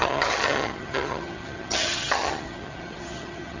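Knocks and clatter of a screen-printing frame being loaded and seated on a Spyder II direct-to-screen printer, with a short hiss about two seconds in over a steady machine hum.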